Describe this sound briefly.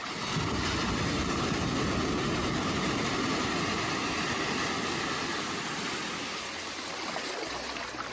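Shallow sea surf washing in over bare feet.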